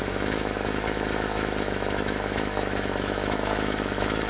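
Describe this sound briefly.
Two-stroke chainsaw engine running steadily.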